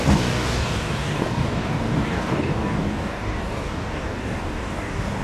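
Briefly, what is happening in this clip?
City street traffic: a steady wash of passing cars.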